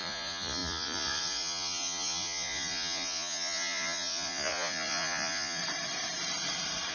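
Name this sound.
steam locomotive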